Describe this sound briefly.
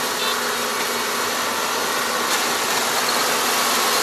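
Kubota ER470 combine harvester running steadily as it cuts rice, a loud constant machine noise.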